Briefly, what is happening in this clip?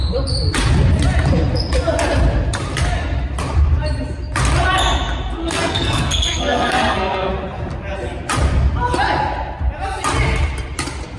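Badminton rackets striking shuttlecocks in quick, irregular succession during a shuttle-feeding (knock) drill, each hit a sharp crack that echoes around a large gym hall.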